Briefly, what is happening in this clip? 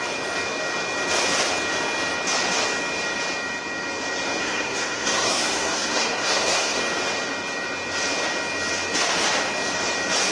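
Freight train of autorack and hopper cars rolling past.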